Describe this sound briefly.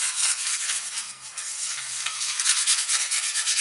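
A paintbrush's bristles scrubbing rapidly back and forth over wood, working a dark finish in: a quick, even scratching made of many short strokes.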